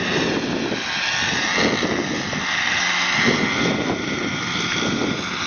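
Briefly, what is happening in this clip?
Engine-powered radio-controlled helicopter flying with its smoke system on: a high engine and rotor whine that rises and falls in pitch several times as it manoeuvres and passes. Gusty wind buffets the microphone underneath.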